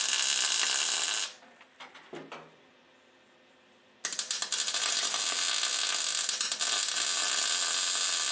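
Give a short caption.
MIG welder's arc sizzling in four bursts of welding on the Camaro's sheet-metal rocker seam.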